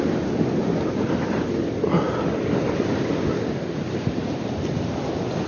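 Steady rushing outdoor noise of wind on the microphone and water at the shore.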